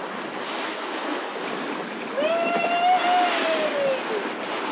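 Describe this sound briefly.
Sea water rushing and splashing along the hull of a sailboat under way, with wind buffeting the microphone.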